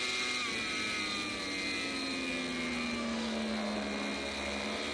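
A 1,000 cc superbike engine runs hard at high revs, held in one gear with no gearshifts. Its pitch sinks gradually as the rider stays in second gear through this section of the track.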